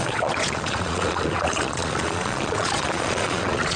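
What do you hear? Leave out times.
Double-bladed kayak paddle strokes in calm lake water: irregular splashes and drips from the blades, with water washing along the hull of an inflatable kayak.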